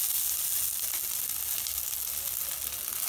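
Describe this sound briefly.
Hot oil and fried masala paste sizzling in a frying pan as boiled potatoes are broken in by hand, with a few light ticks.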